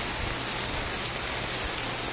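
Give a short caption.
A muddy river in flood, rushing loudly.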